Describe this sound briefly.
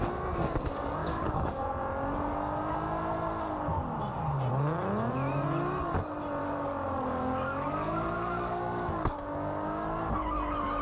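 Car engine revving up and down hard through a drift.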